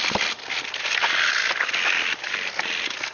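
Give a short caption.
Hand sanding of a rigid plastic steering wheel filled with PlastiFix, using folded sandpaper and a narrow sandpaper strip.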